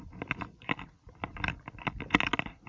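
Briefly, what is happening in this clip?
Footsteps crunching and scraping on loose stones and rock as a hiker scrambles down a steep rocky slope, in an irregular, almost unbroken run of crunches over a low rumble.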